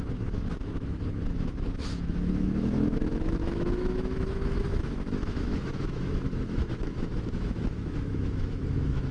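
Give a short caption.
Motorcycle engine heard from on board while riding, its pitch rising several times as it revs up through the gears.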